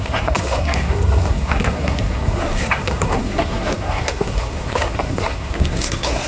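Close-miked chewing of a person eating rice and fried catfish by hand, many small wet mouth clicks, with soft sounds of fingers gathering rice on the plate.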